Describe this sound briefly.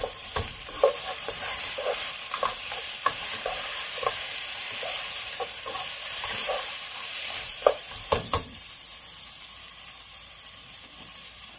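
Onions and garlic sizzling in butter in a nonstick pan while being stirred with a spatula.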